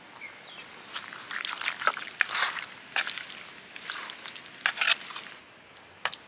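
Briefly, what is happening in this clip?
Wooden-handled ladle stirring sliced young coconut and spices in a clay pot.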